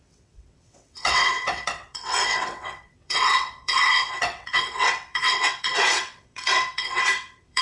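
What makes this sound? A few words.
frying pan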